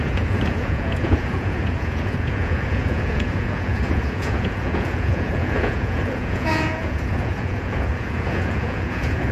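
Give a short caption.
Nankai 2000 series electric train running at speed, a steady rumble of wheels on rail with light clicks from the rail joints.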